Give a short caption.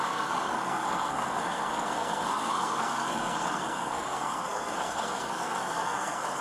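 Steady hum of a car engine idling close by, swelling and fading a little.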